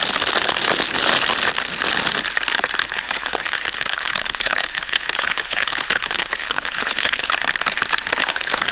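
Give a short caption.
Steady rain pattering.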